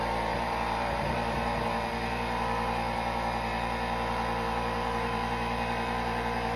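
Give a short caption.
Electric tire inflator running steadily.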